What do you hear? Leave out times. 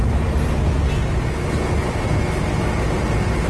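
Road traffic: a steady low rumble of vehicles running.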